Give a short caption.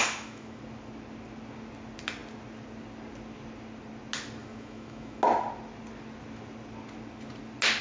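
Plastic pop-top vial being handled: a series of about nine sharp plastic clicks and snaps at uneven intervals, four of them much louder with a short ring-off, over a faint steady hum.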